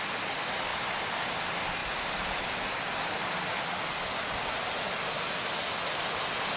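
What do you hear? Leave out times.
Waterfall cascading down rock into a pool: a steady, loud rush of falling water.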